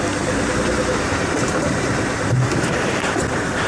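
Open game-drive vehicle creeping slowly through bush: a faint, steady engine and driving noise with a few light ticks and rustles.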